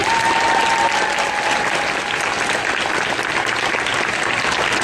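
A crowd of children clapping, steady applause throughout. A single long high note, sliding slightly down, sounds over it in the first two seconds.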